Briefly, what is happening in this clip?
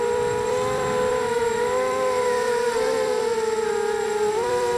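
250-size mini quadcopter's four brushless motors and propellers whining steadily, heard through its onboard camera.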